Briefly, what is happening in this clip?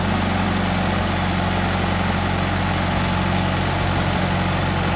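John Deere 410 backhoe loader's engine running steadily at a low speed.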